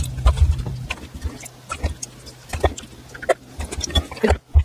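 Teriyaki sauce being ladled into glass canning jars of raw chicken: a plastic ladle scooping from a glass bowl and tapping against glass, heard as a handful of light, irregular clicks and taps.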